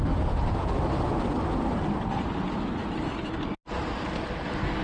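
Steady road traffic noise from a busy highway alongside, with wind rumbling on the microphone of a moving bicycle. The sound cuts out for a moment about four seconds in.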